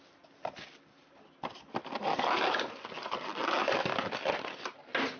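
Trading-card boxes and their plastic wrapping being handled: a click about half a second in, then a loud stretch of crinkling and scraping for several seconds.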